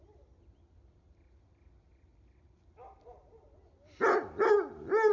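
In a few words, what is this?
dog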